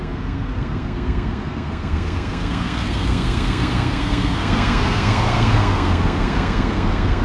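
City street traffic: cars driving through an intersection. It grows louder over the second half as cars pass close by.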